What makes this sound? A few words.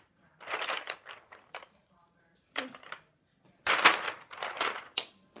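plastic toy pieces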